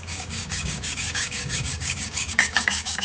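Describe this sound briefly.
Hand sanding of a part: rapid back-and-forth rubbing strokes of abrasive, broken by a few short pauses.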